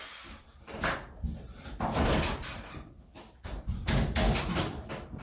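A clothes dryer being shoved and settled onto a stacking kit on top of a washer: a series of heavy thumps and knocks from the metal cabinets. The loudest comes about two seconds in, with a few more just before the end.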